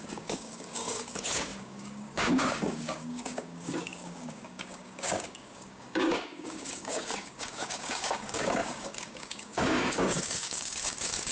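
Trading card box and wrapper being torn open and handled by hand close to the microphone: uneven bursts of tearing and crinkling with knocks.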